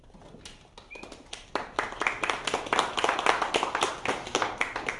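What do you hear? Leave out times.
Audience applauding.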